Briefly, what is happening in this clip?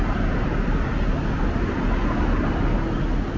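Steady city street noise, mostly road traffic running past, with a constant low rumble.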